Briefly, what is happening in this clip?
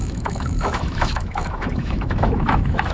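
Wind buffeting the microphone over small waves slapping against a kayak's hull, with scattered short knocks and splashes.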